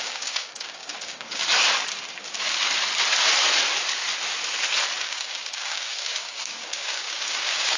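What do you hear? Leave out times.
Garden bonfire of dry leaves, twigs and plant cuttings burning.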